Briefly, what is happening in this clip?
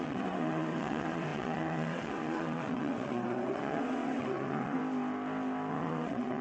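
Holden Commodore doing a burnout: the engine is held at high revs that rise and fall continuously while the rear tyres spin and squeal on the pad.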